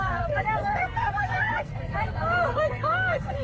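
Indistinct chatter of several people talking at once, over a steady low rumble.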